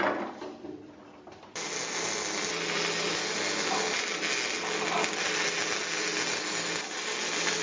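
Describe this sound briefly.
Steel box-section tubes and bar knocking and clattering against each other and the workbench as they are handled and fitted. Between the knocks come stretches of steady hiss.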